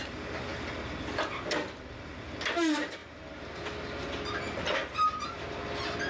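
Lorry-mounted hydraulic crane running steadily as its steel brick grab sets down a pack of concrete blocks and opens. A falling metallic squeal comes about two and a half seconds in, and there are sharp clunks and small squeaks from the grab's arms and pivots.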